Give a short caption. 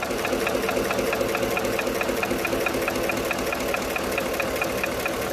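GM 6.0 L V8 turning over with its valve cover off.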